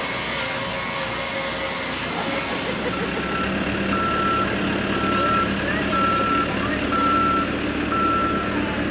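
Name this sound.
reversing alarm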